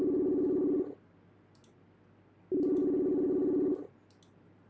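Facebook Messenger outgoing-call ringing tone: two low rings, each a little over a second long, about three seconds apart, while the call waits to be answered.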